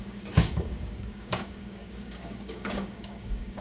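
A few scattered light knocks and clicks from items handled on a kitchen countertop, the strongest about half a second in, over a faint steady low hum.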